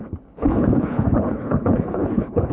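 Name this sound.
handling noise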